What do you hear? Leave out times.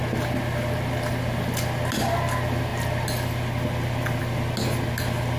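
Metal fork tapping and scraping on a plate while twirling and lifting palabok noodles, with scattered sharp clicks.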